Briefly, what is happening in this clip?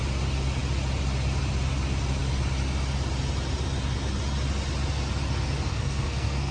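Cessna 150's four-cylinder Continental O-200 engine and propeller running steadily in flight, a constant low drone.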